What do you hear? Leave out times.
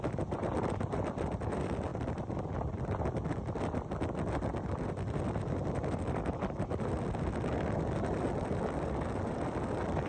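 Steady rushing wind noise on the microphone of a motorcycle riding at speed, with the bike's running noise underneath.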